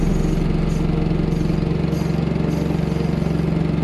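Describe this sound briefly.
Boat engine running steadily.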